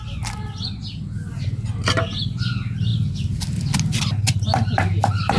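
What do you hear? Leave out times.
Stone pestle pounding onion, garlic and ginger in a stone mortar.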